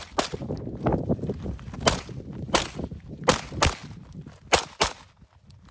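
Pistol fire: about eight sharp shots, mostly in quick pairs, with the shooter's footsteps on dirt and gravel between the pairs.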